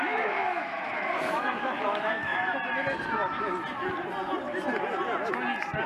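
Crowd of spectators cheering and shouting at a goal, many voices at once.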